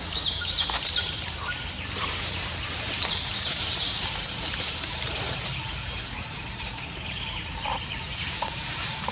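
Outdoor forest ambience: short, scattered bird calls over a steady high-pitched hiss.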